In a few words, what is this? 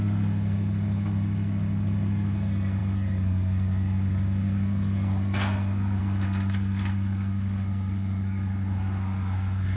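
car engine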